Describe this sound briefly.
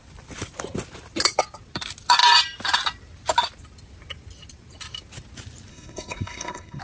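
Metal camp cookware and utensils clinking and knocking as they are handled.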